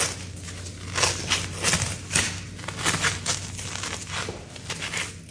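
White athletic tape peeling off its roll in short, irregular crackling rasps as it is pulled out and wrapped around an ankle for a heel lock. A faint steady low hum runs underneath.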